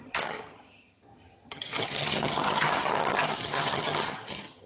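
A chain of dominoes toppling on a tile floor: a sharp click or two as the run is set off, then from about two seconds in a rapid clatter of dominoes knocking one another over and landing, lasting about three seconds and stopping suddenly.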